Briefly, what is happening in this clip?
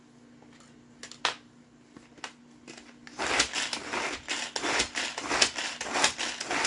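Tupperware Power Chef pull-cord chopper pulled in quick succession, about seven pulls.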